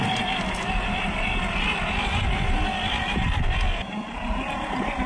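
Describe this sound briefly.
Electric 370 motor and metal two-speed gearbox of a WPL B36 Ural 1/16 scale RC truck whining as it crawls over rock.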